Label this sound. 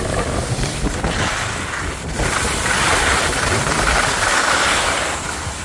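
skiing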